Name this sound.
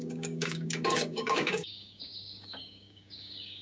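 truck engine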